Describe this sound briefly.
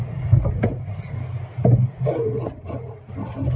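A long metal pipe being pushed up along a wooden utility pole, scraping and knocking against it in short irregular clicks, over a loud, uneven low rumble.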